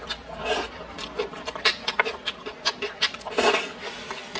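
Close-miked chewing of a mouthful of rice and vegetables, with many quick wet mouth clicks and smacks, and two short breathy sounds, one near the start and one past the middle.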